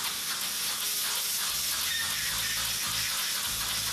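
3D-printed single-cylinder compressed-air engine running at 30 psi with a propeller fitted: a loud steady hiss of escaping air, broken by rapid fluttering exhaust pulses. A deeper rumble joins about two seconds in.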